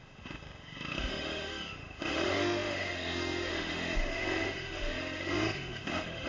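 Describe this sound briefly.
Dirt bike engine revving under load on a steep rocky climb, its pitch rising and falling with the throttle.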